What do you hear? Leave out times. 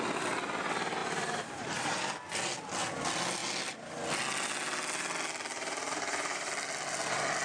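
Lifted 4x4 mud-bog trucks running hard at high revs as they plow through a mud pit. The engine pitch rises and falls with the throttle over a loud rushing noise.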